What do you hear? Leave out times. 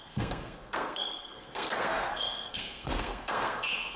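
Squash rally.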